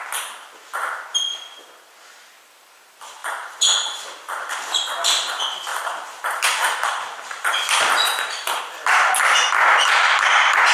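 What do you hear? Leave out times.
Table tennis ball clicking off bats and the table in rallies, sharp pinging hits at irregular spacing.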